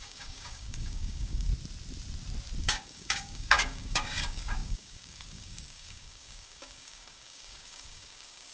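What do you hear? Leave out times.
Steak strips, peppers and onions sizzling on a Blackstone flat-top griddle.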